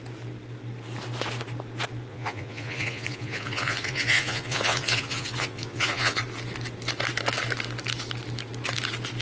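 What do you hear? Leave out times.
Foil wrapper on a chocolate egg being peeled and crinkled by hand.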